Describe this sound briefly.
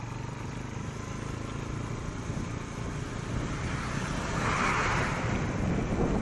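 Motorcycle engine running steadily at low speed, heard from on the bike.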